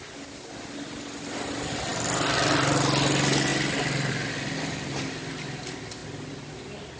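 A motorbike engine passing by, growing louder to a peak about two and a half seconds in and then fading away.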